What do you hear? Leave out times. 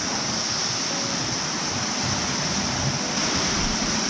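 Ocean surf breaking and washing against shoreline rocks: a steady rush of water.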